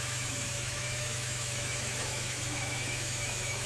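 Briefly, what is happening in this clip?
Steady whirring hiss over a constant low hum.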